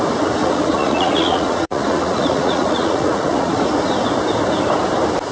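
Steady outdoor background hiss, with faint short high chirps of small birds a few times. The sound drops out for an instant about one and a half seconds in.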